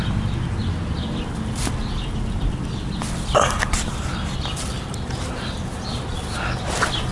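Handling noise from a handheld phone camera swung low through grass: a steady low rumble with rustling, a sharp knock about three and a half seconds in, and a smaller click near the end.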